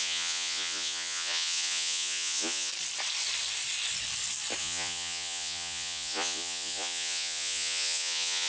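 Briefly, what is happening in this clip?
Onion, green chilli and raw goat lung and liver pieces sizzling in oil in a large aluminium kadai, stirred with a steel ladle that scrapes and clinks against the pan.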